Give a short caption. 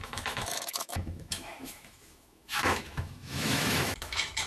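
Bench work on metal parts: scattered clicks, clinks and knocks of tools and metal pieces being handled.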